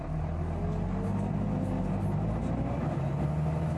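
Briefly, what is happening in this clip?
Volvo B9TL double-decker bus on the move, heard from the upper deck: engine drone with slow rises and falls in pitch, plus the loud cooling fan.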